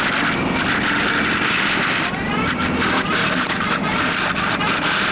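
Takeuchi compact track loader running a FAE forestry mulcher head under load, grinding through brush and trees: a loud, dense, continuous noise broken by rapid irregular knocks.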